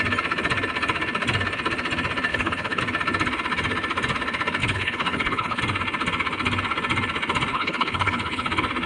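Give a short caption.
Diesel engine idling steadily, with an even low knocking pulse.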